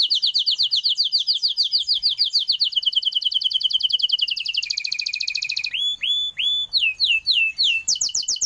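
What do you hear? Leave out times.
Recorded songbirds singing.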